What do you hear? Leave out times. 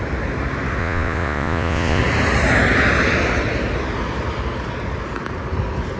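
Road traffic: cars passing one after another, each swelling and fading with a tyre-and-engine rush.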